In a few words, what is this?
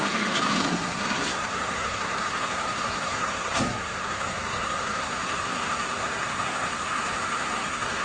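fire engine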